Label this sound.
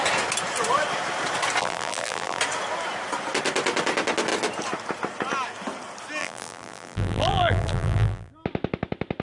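gunfire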